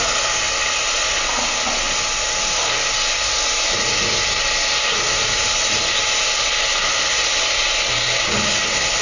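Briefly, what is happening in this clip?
Tomatoes and ginger-garlic paste sizzling in hot oil with fried onions in a metal pot, stirred with a spatula: a steady frying hiss with a few sharp taps and scrapes of the spatula against the pot.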